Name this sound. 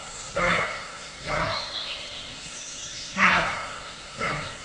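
roe deer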